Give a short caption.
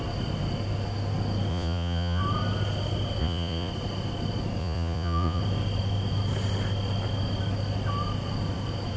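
Steady high-pitched insect trilling over a low steady hum.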